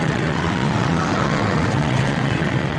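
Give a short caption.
Steady street traffic of motorcycles and auto-rickshaws passing on a busy roundabout, with several short horn toots.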